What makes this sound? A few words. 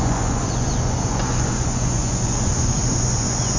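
insects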